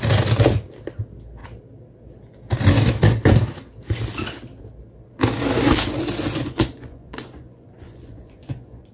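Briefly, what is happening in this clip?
Cardboard shipping box being opened by hand, with irregular bursts of tearing and scraping as packing tape comes away and the flaps are pulled back.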